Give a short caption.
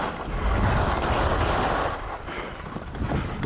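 Wind rushing over the camera microphone while skiing, with skis hissing and scraping over the snow.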